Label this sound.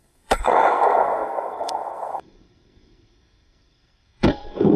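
shotgun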